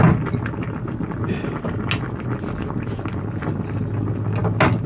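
Pot of soup simmering with a steady bubbling hiss, broken by a few sharp metal clinks against the stainless steel pot: two at the start, one about two seconds in and one near the end.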